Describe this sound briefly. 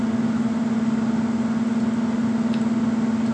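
Crunchy buttered-and-sugared toast being bitten and chewed: a few scattered, faint crunches and clicks. Under them, a steady low hum runs throughout.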